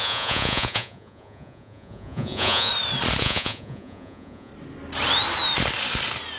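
Corded electric impact wrench driving the crankcase bolts of a two-stroke outboard powerhead: three bursts of about a second each, each a motor whine that rises and then falls, with the rapid hammering of the impact mechanism.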